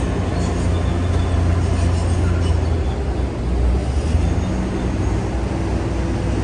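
Caterpillar D9T bulldozer's diesel engine running with a heavy, low rumble that swells a little between about one and four seconds in, with faint scattered clicks on top.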